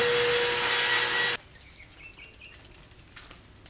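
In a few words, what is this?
shop vacuum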